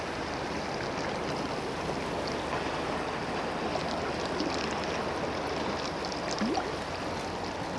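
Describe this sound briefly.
Flowing water like a running stream, an even rushing noise.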